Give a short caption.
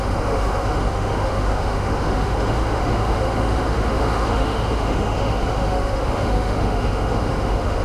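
BMW R1250 GS Adventure's boxer-twin engine running steadily while the motorcycle cruises, a continuous low rumble mixed with wind and road noise at the rider's position.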